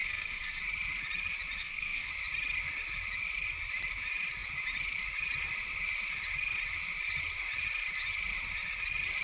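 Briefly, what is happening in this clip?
Crickets chirping without a break: a steady high trill.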